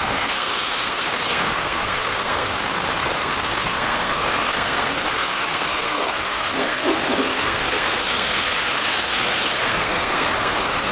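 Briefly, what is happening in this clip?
Steady hiss of a battery-powered RC car running on an asphalt trail: tyre and wind noise picked up by a camera riding on the car, with a faint steady whine under it.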